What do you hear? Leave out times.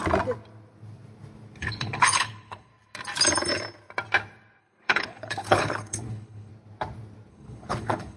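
Metal engine parts, aluminium crankcase halves, gears and shafts of a small motorcycle engine, clattering and clinking as they are handled and set down in a plastic tub.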